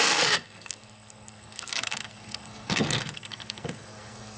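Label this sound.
jigsaw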